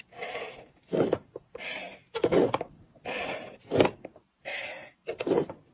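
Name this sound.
engraving knife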